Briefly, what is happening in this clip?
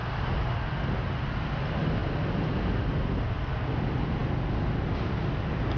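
Dense motorbike and scooter traffic: a steady low rumble of engines and tyres, broken by short horn toots.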